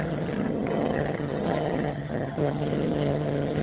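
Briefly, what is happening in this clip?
Motocross bike engine revving up and dropping back again and again as the bike accelerates, shifts and slows around a dirt track, heard from a helmet-mounted camera.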